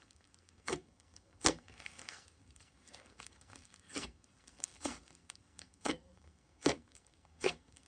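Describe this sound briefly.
Thick glossy cream slime, mixed with makeup and clay, being squeezed and kneaded by hand, giving sharp, irregular popping clicks as air pockets are pressed out, with soft squishing between them.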